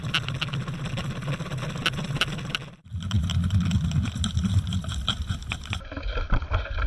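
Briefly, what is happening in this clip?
Water rushing past an underwater fishing camera as it is pulled through the water with a lure, with many sharp clicks and knocks. The sound changes abruptly several times.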